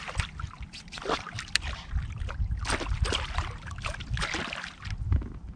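Water splashing and sloshing at the surface as a small hooked fish thrashes beside a float tube during the fight. The splashes come in irregular rushes over a low rumble.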